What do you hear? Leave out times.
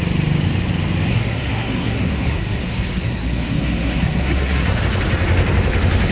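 Steady low rumble of road traffic.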